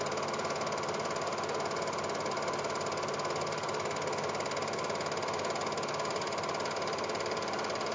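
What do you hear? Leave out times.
Cine film projector running: a steady, unchanging mechanical clatter of the film advance mechanism with motor hum.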